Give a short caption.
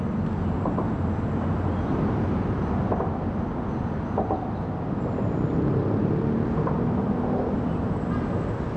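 Steady rumble of vehicle traffic, with a few short clicks.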